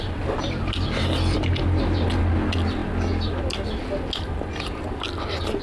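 A person chewing a mouthful of curry and rice close to the microphone, with wet mouth smacks and sharp clicks scattered through.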